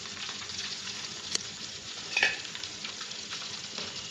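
Coated chicken drumsticks deep-frying in hot oil on their second fry: a steady bubbling sizzle, with a sharp tick about one and a half seconds in and a louder crackle around halfway.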